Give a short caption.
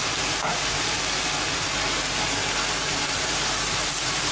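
Raw basmati rice being stirred into mushroom masala in a hot frying pan with a wooden spatula: a steady sizzle of frying.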